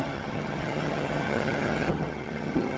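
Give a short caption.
Table-mounted router running steadily and cutting MDF as a subwoofer box side is routed wider.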